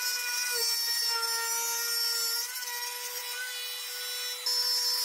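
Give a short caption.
Compact trim router running at high speed, milling a slot into plywood; its steady whine dips slightly in pitch when the bit loads in the cut.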